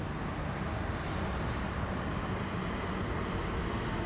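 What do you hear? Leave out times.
Steady low rumbling background noise.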